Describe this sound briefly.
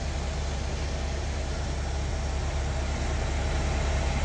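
Helicopter in flight.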